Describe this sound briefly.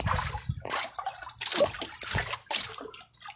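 Wet monofilament handline being hauled in hand over hand with a hooked fish on it, water sloshing and dripping off the line in irregular swishes.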